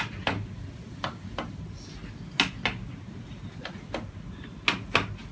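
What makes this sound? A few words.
clicks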